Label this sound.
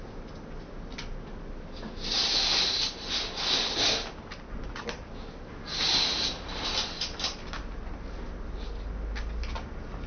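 fabric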